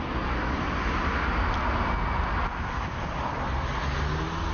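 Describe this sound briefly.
Jet engines of an Airbus A320-family airliner running at high power as it rolls along the runway: a steady, loud rushing noise with a faint whine above it.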